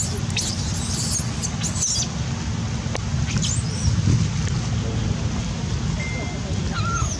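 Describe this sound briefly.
Baby macaques screaming in shrill, high-pitched squeals.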